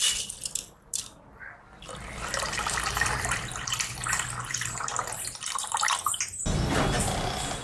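Water poured from a jug into an aluminium pressure cooker, splashing and trickling into the cooking mixture.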